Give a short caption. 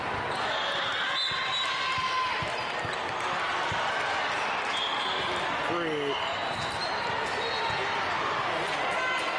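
Busy volleyball-hall din: many overlapping voices calling out, with repeated thuds of balls being struck and bouncing on the hardwood floor, echoing in a large hall.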